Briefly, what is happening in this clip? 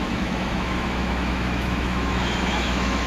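Case backhoe loader's diesel engine running steadily as it manoeuvres.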